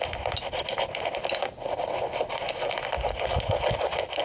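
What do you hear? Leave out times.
Steel lock pick scraping and clicking against the magnetic rotors inside an EVVA MCS cylinder while it is held under tension, picked up through an amplifier. The pick is working rotor one, the last rotor left to set. A dense, continuous run of fine scratches and ticks, with a few soft low thuds.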